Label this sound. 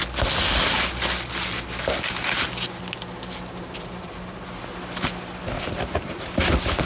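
plastic bag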